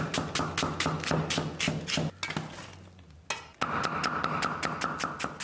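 Cleaver chopping onions on a thick wooden chopping block: fast, even strokes about five a second. The chopping stops for about a second around the middle, then starts again.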